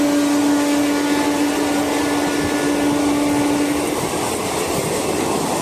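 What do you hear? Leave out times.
Coaches of an express passenger train rushing past at high speed: a steady rush and clatter of wheels on rail.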